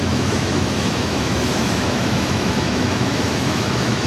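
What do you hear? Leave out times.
Freight train cars rolling past at a steady speed: a continuous rumble of steel wheels on the rails.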